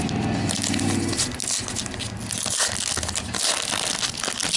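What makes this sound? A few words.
foil wrapper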